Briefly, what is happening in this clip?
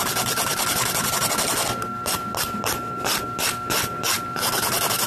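An 80-grit nail file rasping back and forth over a gel nail in quick strokes, pressed hard to grind the gel colour off the thick middle of the nail.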